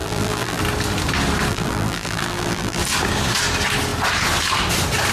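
A cloth rag wiping and dabbing over the rough surface of a painted concrete casting: a run of short swishing strokes that come more often from about two seconds in.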